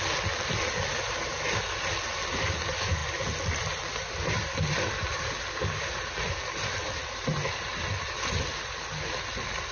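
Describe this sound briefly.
Chopped potatoes and broad beans sizzling as they fry in a pan, stirred and scraped around with a wooden spatula.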